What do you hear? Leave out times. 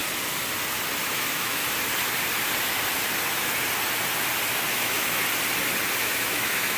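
Koi pond water feature.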